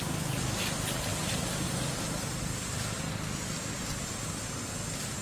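Steady outdoor background noise with a low motor hum that fades out about one and a half seconds in, and a few faint ticks near the start.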